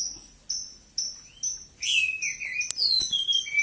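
Caged orange-headed thrush (anis merah) singing: a run of five short high whistles about half a second apart, then a fuller warbling phrase of gliding, falling notes. There is a single sharp click near the middle.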